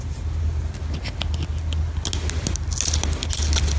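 Thin plastic film being handled, crinkling with sharp clicks and crackles that start about halfway through and peak near the end, over a low steady hum.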